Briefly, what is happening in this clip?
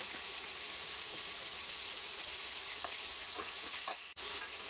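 Shrimp and squid sizzling as they stir-fry in a nonstick wok, with scattered light clicks and scrapes of the utensil against the pan as they are stirred.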